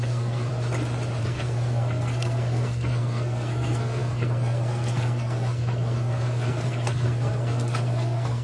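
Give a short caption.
Electrolux LAI17 17 kg top-load washing machine agitating a load of towels: a steady hum from the machine under rhythmic swishing and sloshing of the wet wash.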